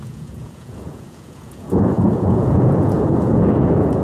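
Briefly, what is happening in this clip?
Thunder.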